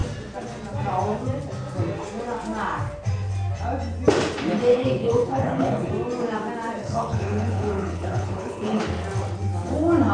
Rüttenscheid, Essen, Deutschland - ampütte
ampütte, rüttenscheider str. 42, 45128 essen
17 May 2010, 22:42